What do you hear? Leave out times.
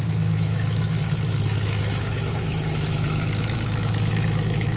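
Demolition derby car engines running loudly, rising and falling as they are revved.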